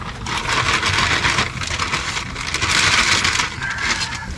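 Hissing, splashing water noise that swells about halfway through and fades near the end, over a constant low rumble.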